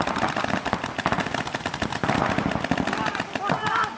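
Several paintball markers firing in rapid streams at once, a dense run of sharp pops with no break.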